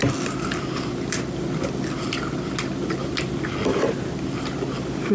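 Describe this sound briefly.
Close-miked chewing of soft fresh fruit, with scattered sharp, wet mouth clicks and smacks.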